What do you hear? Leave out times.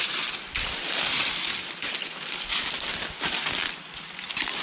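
Rustling and snapping of leaves and twigs being moved through or handled, with irregular sharp cracks scattered throughout.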